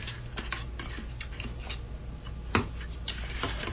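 Cardstock box blank being folded and creased along its score lines with a bone folder: soft paper rustling and scraping with scattered light ticks, and two sharper clicks near the end.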